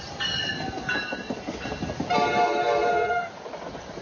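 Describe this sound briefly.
NJ Transit electric locomotive-hauled commuter train approaching and passing.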